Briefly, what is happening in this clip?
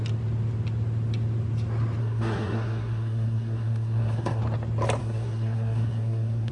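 Light clicks and knocks of metal drive belt tensioners being handled.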